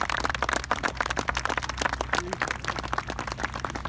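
Crowd applauding, many hands clapping quickly and densely, over a steady low rumble.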